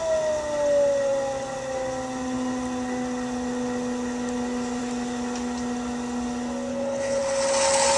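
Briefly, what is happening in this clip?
Electric pottery wheel motor whining steadily.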